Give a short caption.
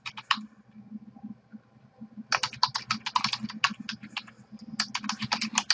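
Typing on a computer keyboard.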